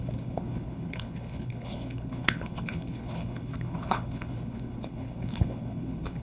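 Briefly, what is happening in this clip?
A poodle chewing and crunching meat chunks from a ceramic bowl, with scattered sharp clicks as the pieces are bitten and knocked against the bowl.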